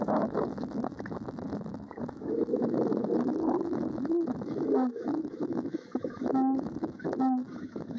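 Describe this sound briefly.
Muffled underwater splashing and bubbling from swimmers moving through a swimming pool, heard through a waterproof camera's housing, swelling and fading in surges.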